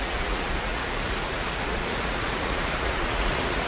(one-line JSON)
{"title": "Taitung City, Taiwan - Sound of the waves", "date": "2014-01-15 16:09:00", "description": "At the beach, Sound of the waves, Zoom H6 M/S, Rode NT4", "latitude": "22.74", "longitude": "121.15", "timezone": "Asia/Taipei"}